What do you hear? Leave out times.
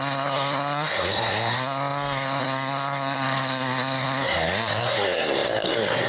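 Two-stroke chainsaw cutting a felled teak trunk.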